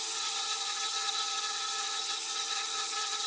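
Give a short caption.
Dremel rotary tool with a routing bit running at full speed, a high steady whine.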